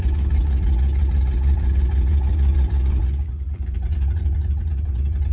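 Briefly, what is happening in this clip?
Chevrolet Impala's engine running, a steady low rumble heard from inside the cabin.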